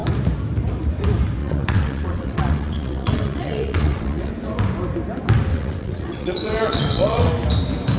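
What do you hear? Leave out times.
A basketball being dribbled and bounced on a hardwood gym floor during play, a run of sharp, evenly spaced knocks that echo in the hall.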